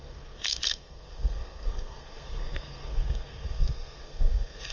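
Two quick shots from an airsoft pistol, sharp cracks about a fifth of a second apart, over a low rumble on the microphone.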